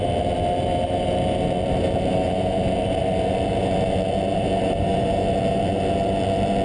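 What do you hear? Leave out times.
A 1971 Tunturi Maxi moped's small two-stroke engine running under way.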